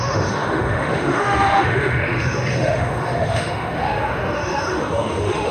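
Outdoor ambience: faint bird chirps and distant voices over a steady low rumble.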